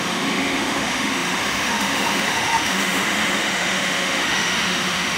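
iRobot Roomba robot vacuum running steadily, a constant whirring hum with faint steady whine, as it drives along the floor.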